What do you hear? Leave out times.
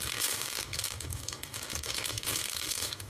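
Clear plastic packaging crinkling as a stack of paper die cuts is worked out of its sleeve by hand.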